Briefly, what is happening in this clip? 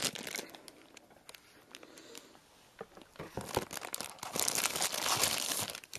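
Packaging crinkling and rustling as a small black gift box is taken out and handled.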